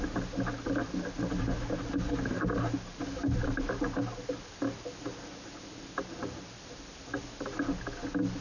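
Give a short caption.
Irregular knocks, clatter and water slapping on a small boat's hull as an angler moves about fighting a hooked fish.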